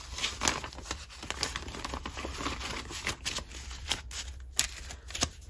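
Paper banknotes rustling and crinkling as a stack of dollar bills is handled and sorted by hand, in short irregular crisp rustles.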